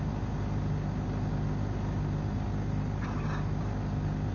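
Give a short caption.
Steady low hum of an idling car heard from inside its cabin, over the slow rumble of a freight train rolling past the crossing.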